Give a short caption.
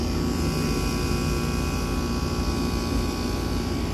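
Bryant Legacy Line 214DNA heat pump outdoor unit running through a defrost cycle: a steady compressor hum with several steady tones and a couple of brief clicks, the outdoor fan stopped.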